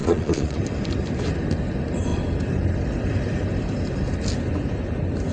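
Steady engine and road noise of a car in motion, heard from inside the cabin.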